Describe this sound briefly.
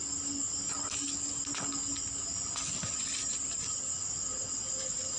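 Crickets chirring steadily in a high, continuous drone, with scattered faint clicks and taps throughout.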